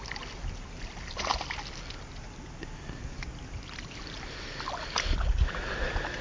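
Small crappie splashing at the water's surface as it is reeled in on light tackle, with scattered sharp clicks and handling noises and a louder low bump about five and a half seconds in.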